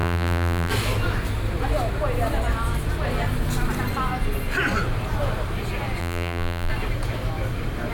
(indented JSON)
{
  "title": "Taipei Agricultural Products Market, Zhongshan District - the fruit and vegetable market",
  "date": "2014-01-20 14:46:00",
  "description": "Walking through the fruit and vegetable market, Binaural recordings, Zoom H4n+ Soundman OKM II",
  "latitude": "25.07",
  "longitude": "121.54",
  "timezone": "Asia/Taipei"
}